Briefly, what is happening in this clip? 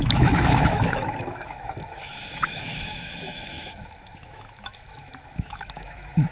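Scuba diver breathing through a regulator underwater: a soft hiss on each inhalation.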